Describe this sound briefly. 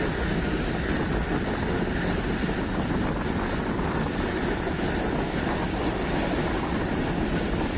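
Passenger train running at speed, heard from an open carriage door: a steady loud rumble of steel wheels on the rails with intermittent clickety-clack over the rail joints.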